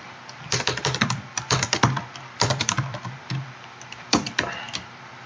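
Typing on a computer keyboard: a few short runs of keystroke clicks with pauses between them, the last run a little before four and a half seconds in.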